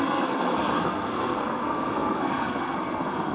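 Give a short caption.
Jet engines at takeoff power on a climbing-out Frontier Airbus A320 (CFM56 engines), a steady loud jet roar passing overhead.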